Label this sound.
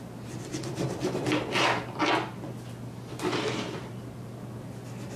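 knife cutting fruit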